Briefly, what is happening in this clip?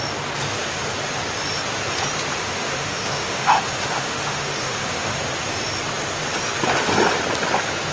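Water of a spring-fed stream rushing over a small cascade.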